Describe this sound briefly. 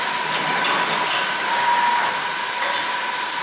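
Tank-cleaning station running on a road tanker: high-pressure water rushing through the tank's rotating cleaning heads with a steady hiss and a steady high whine, plus a few light metallic clicks.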